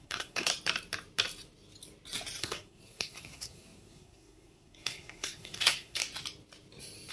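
A torn-open paper sachet being handled and tapped as salt is shaken out of it: faint crinkles and small taps in clusters, with a lull in the middle.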